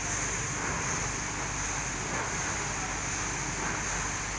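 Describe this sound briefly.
Rice mill machinery, with a rice blender's rotating drum, running with a steady, unbroken mechanical noise.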